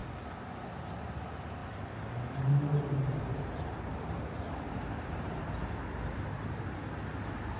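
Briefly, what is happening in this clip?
New York City street ambience: steady traffic rumble from passing cars, with passersby talking in the background.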